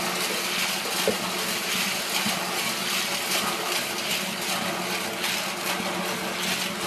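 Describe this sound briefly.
Wet concrete full of gravel scraping and rattling as it slides down into a trench over a steel rebar cage, over the steady hum of a concrete mixer running.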